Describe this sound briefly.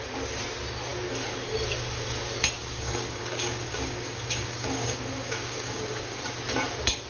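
Steel spoon stirring and scraping vegetables being stir-fried in a stainless steel kadai, with about five sharp clinks of the spoon against the pan. A steady low hum runs underneath.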